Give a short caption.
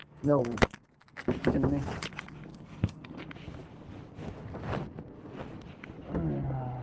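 Crackling, scraping handling noise from a concealed recorder's microphone rubbing against clothing, with muffled voices now and then.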